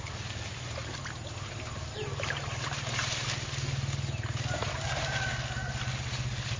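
A small engine running steadily nearby, a low pulsing drone that grows a little louder about two and a half seconds in, with faint splashes as hands work in shallow water.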